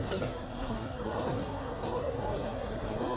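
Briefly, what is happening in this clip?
Running sound from inside a KiHa 40 diesel railcar under way: steady engine and wheel noise, with the clickety-clack of the wheels passing over rail joints throughout.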